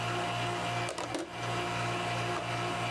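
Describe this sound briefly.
Steady machine hum from a running motor.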